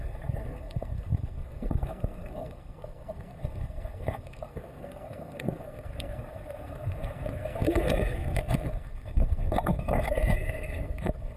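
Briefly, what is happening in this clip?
Underwater ambience picked up by an action camera in its waterproof housing while snorkeling.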